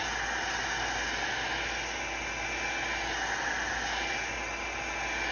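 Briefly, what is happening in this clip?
Revlon hand-held hair blow dryer running steadily, a rushing air noise with a thin whine.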